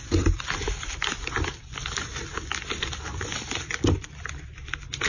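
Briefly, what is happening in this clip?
Bubble wrap and a clear plastic sleeve being pulled open by hand, crinkling and rustling irregularly, with many short sharp crackles.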